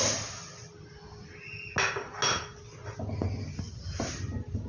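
Granulated sugar poured from a bowl into a steel saucepan, a hiss of grains that fades within about a second, followed by two short clinks of dishes about two seconds in.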